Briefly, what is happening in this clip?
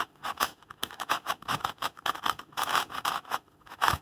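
YuXin Little Magic 4x4 M magnetic plastic speedcube being turned fast during a solve: bursts of quick scraping, clicking layer turns broken by short pauses.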